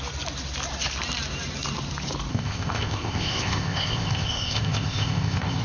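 Horse chewing a treat taken from the hand, with faint crunches, over a steady low hum that gets louder about two-thirds of the way through.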